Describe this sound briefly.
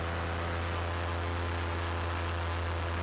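Paramotor engine and propeller running steadily in flight.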